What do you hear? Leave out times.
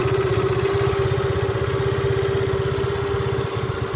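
Honda Dio FI scooter's small fuel-injected four-stroke single engine idling steadily.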